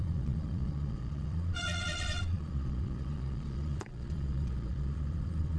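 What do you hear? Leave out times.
Steady low rumble of a moving road vehicle and its tyres.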